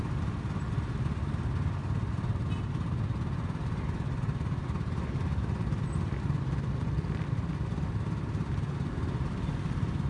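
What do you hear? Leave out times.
Motorised stainless-steel sugar cane juicer running steadily, a constant low hum as cane stalks are fed through its rollers.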